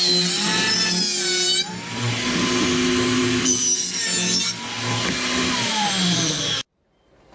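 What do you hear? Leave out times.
Table saw running and ripping wooden boards, its steady whine dipping in pitch as the blade bites into the wood.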